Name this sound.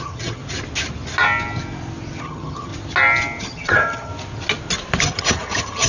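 fish scrubbing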